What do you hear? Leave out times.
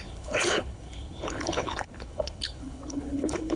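A person chewing food close to the microphone.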